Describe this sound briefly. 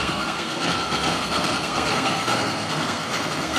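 Durango & Silverton K-36 steam locomotive No. 481 hissing steadily while it is turned on the roundhouse turntable. The sound eases off slightly as it turns.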